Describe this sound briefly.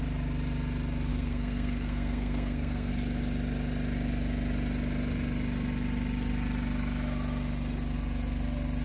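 An engine aboard a fishing boat running steadily at constant speed, an even hum.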